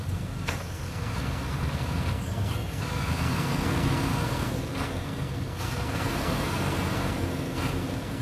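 Ride noise inside a moving city bus: the engine's steady low rumble under road noise, with a few brief louder surges of noise.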